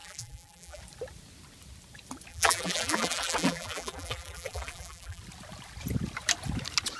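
A hooked fish thrashing and splashing at the water's surface beside a boat, in two bouts: one about two and a half seconds in and a louder one near the end.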